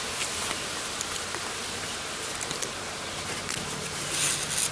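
Small clicks and rustles of a sewing needle being drawn through woven trampoline mat fabric with needle-nose pliers, over a steady background hiss. A faint low hum comes in about two-thirds of the way through.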